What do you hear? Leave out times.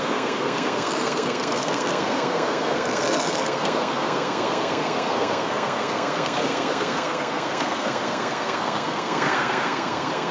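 Creek water rushing steadily over rapids and a small falls, an even, continuous rush of white water.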